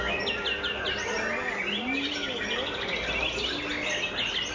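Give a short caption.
White-rumped shama singing a long, fast, varied run of whistles and rapid chirping notes, steady throughout, over a low background din.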